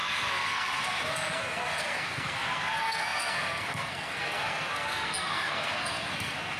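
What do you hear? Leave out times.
Live sound of an indoor volleyball rally on a hardwood gym court: sharp ball hits and floor impacts, sneakers squeaking, and indistinct calls from players and spectators.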